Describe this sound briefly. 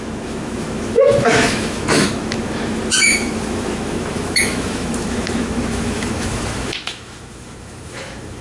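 Squeaker in a plush raccoon dog toy squeezed by hand.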